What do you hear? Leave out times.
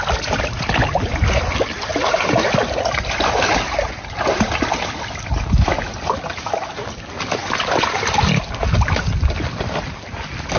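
Water splashing and sloshing in uneven bursts as otters move about in it.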